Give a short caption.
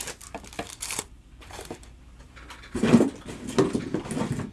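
Foil wrappers of Bowman Chrome trading card packs crinkling as they are handled and stacked, in irregular bursts.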